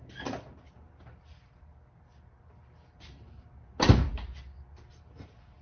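Two light knocks, then one loud thump about four seconds in that rings out briefly, like a door shutting or a heavy object set down.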